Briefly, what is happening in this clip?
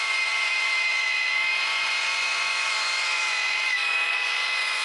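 Stand-on commercial leaf blower running at full throttle: a loud, steady high-pitched fan whine made of several held tones, wavering only slightly in pitch.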